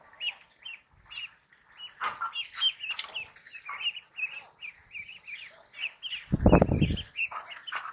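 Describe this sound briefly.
Ducklings peeping: a rapid, continuous run of short high-pitched cheeps from the flock. A few brief low bursts of noise break in.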